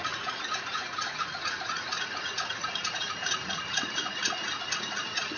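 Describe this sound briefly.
Many people striking pots and pans with spoons from the surrounding apartments, merging into a continuous metallic clatter of countless small ticks and bangs. This is a nightly pot-banging protest.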